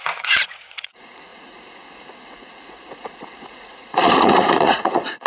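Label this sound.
body impact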